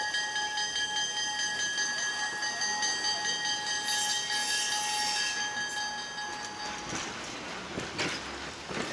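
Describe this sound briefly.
Century-old Yakima Valley Transportation steeple-cab electric locomotive No. 298 running slowly on the yard track, a steady high whine over the rumble of the wheels.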